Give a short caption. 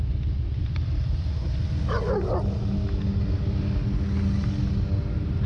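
Dog barking.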